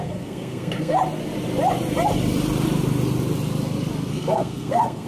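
A dog barking: about seven short, sharp barks, some single and some in quick pairs, at irregular intervals.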